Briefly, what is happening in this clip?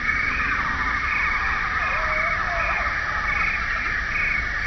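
Wetland ambience: a steady, rapidly pulsing insect chorus.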